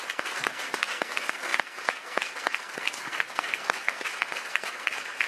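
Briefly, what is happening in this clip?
Audience applauding: a dense sound of many hands clapping, with louder single claps standing out.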